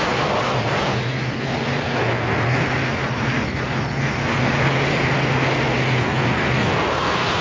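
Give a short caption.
Wind buffeting the microphone as an Inmotion V11 electric unicycle is ridden fast over a gravel trail.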